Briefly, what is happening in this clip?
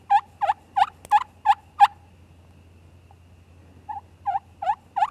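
Pot-style friction turkey call worked with a wooden striker, imitating a wild turkey hen's soft tree yelps, the quiet roost talk of a hen waking on the limb. Three runs of about eight short yelps, each note breaking from high to low, with a single sharp click between the first two runs.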